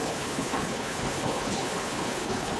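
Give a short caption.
Wide-format inkjet printer running.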